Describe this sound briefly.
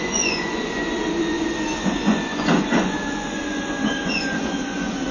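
Keio 7000 series field-chopper electric train running, heard from aboard motor car DeHa 7052 as it slows for the Fuchu stop: several whining tones fall steadily in pitch as the speed drops.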